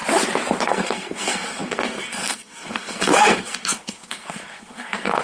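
Nylon backpack being handled and zipped: irregular rustles, scrapes and clicks as gear is packed into its pockets, with a louder rasp a little past halfway.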